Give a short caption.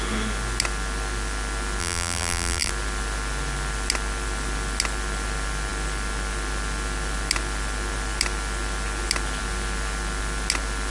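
Computer mouse clicking: sharp single clicks at irregular intervals, about sixteen in all.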